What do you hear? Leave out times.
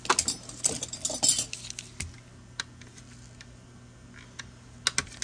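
Scattered small clicks and clinks of a screwdriver and small plastic and metal parts being handled and set down while a Logitech G Pro Wireless mouse is taken apart to remove its switch module. They come in short clusters over a steady low hum.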